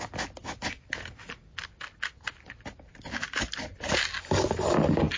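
Handling noise of a small cardboard gift box: light taps and rustles as its inner tray slides out, then a louder stretch of scraping and rustling about four seconds in as the card holding the chain is pulled from the box.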